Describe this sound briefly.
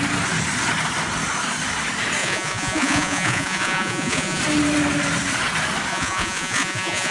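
Scaleauto slot cars running laps on a multi-lane track: a steady rumble and whir from their electric motors and from the cars riding the track.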